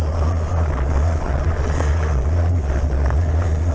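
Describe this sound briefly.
Wind buffeting a bike-mounted camera's microphone while riding, a loud steady low rumble mixed with fat-bike tyres rolling over a gravel track.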